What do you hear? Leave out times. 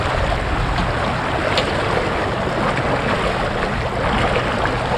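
Wind buffeting the microphone over the steady rush of water along the hull of a small sailboat under way.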